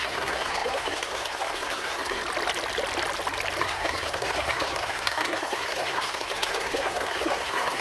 中路坑溪, 埔里鎮桃米里 - sound of water
sound of water
Zoom H2n MS+XY
Nantou County, Taiwan